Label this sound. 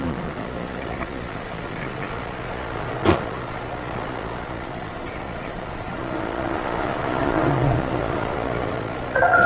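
printer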